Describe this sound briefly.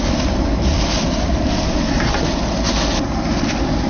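Wind buffeting the microphone as a steady rumble.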